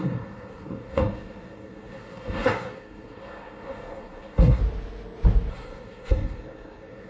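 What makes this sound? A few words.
child voice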